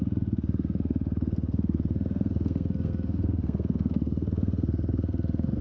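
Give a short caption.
Motorcycle engine running loud and close throughout.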